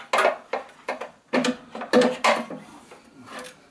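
Pliers working the fuel hose clip under the steel fuel tank of a Honda GX-type engine, with the tank shifting in its mounts: a run of sharp metallic clicks and knocks, about ten in four seconds, some with a brief ring.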